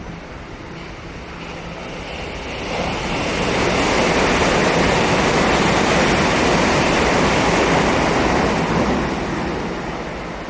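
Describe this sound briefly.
A train passing at speed.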